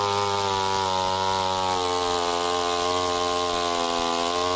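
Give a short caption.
Homelite C-51 chainsaw cutting through an ash log, its engine holding a steady, fairly low pitch under load without bogging, which the owner puts at around 5,500 rpm in the cut.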